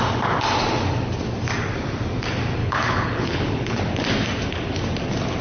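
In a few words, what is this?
table tennis ball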